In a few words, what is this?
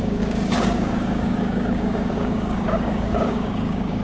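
vehicle engine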